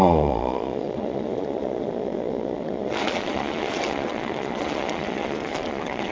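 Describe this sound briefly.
Steady rush of a river flowing over rocks.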